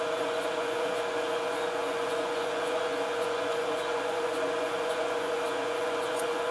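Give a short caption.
Fume extractor fan running steadily at a soldering bench: an even rushing air noise with a constant humming tone.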